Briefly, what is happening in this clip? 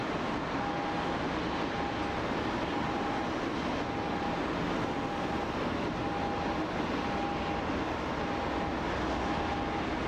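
Steady, loud ground noise of a Boeing 787-8 airliner being towed by a tug.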